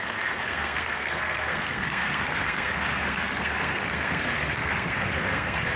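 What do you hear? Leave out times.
Large concert audience applauding steadily.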